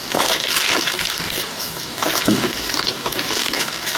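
Water sloshing and splashing as a wooden pole is pushed through the water to move a raft, in a few irregular surges, the strongest about half a second in.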